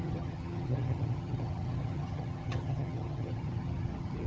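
Steady low mechanical rumble, like a running engine or machinery, with faint voices in the background.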